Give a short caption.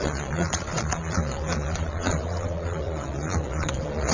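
Savoy cabbage leaves rustling and snapping as they are pulled and cut from the plant, a run of small irregular crackles and clicks over a low steady hum.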